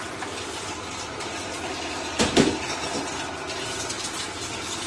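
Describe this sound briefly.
Kitchen tap running into a sink while things are rinsed under it, with sharp clatters and knocks of items being handled.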